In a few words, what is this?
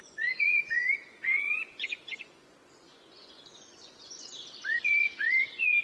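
bird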